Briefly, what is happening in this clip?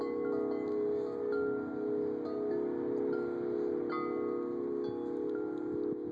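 Large Corinthian Bells wind chime with long metal tubes, set swinging by hand and struck repeatedly, ringing with deep, overlapping tones that sustain long after each strike.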